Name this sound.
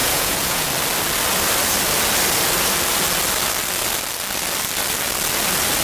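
static noise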